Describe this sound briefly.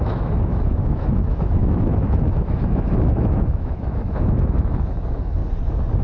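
Wind rumbling steadily on the microphone, with waves breaking on the shore beneath it.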